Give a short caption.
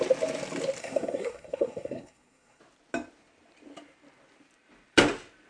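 Pot of boiling pasta water and spaghetti being poured out into a stainless-steel colander in a stainless-steel sink.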